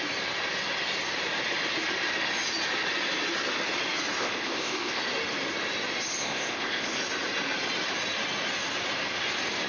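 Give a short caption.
Loaded open gravel hopper cars of a long freight train rolling past at speed: a loud, steady noise of steel wheels on rail, with several brief sharp high sounds along the way.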